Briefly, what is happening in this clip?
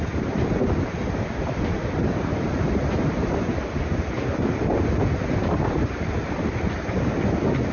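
Wind buffeting the microphone, a steady low rumbling noise.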